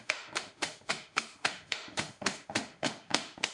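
Thick cake batter being beaten by hand in a plastic bowl, the whisk slapping through the batter and knocking the bowl in a steady rhythm of about four strokes a second.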